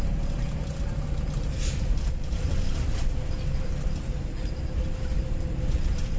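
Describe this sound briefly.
A coach running, heard from inside its cabin: a loud steady low rumble of engine and road.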